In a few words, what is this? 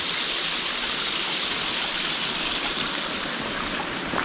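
water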